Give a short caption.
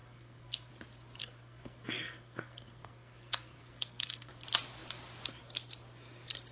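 Close-miked mukbang eating of steamed blue crab: irregular wet chewing, lip smacks and small crunches and clicks as crab meat is picked from the shell and eaten. A steady low hum runs underneath.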